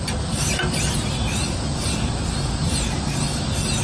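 Hand file draw-filing a forged steel knife blade: faint, repeated scraping strokes back and forth, with one sharp click about a second in.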